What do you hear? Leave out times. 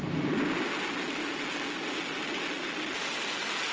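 Turbojet engine with afterburner running on a test stand: a loud, steady rushing jet noise.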